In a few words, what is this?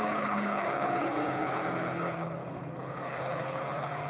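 sports car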